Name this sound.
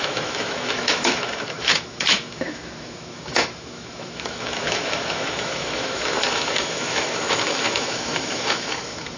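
model train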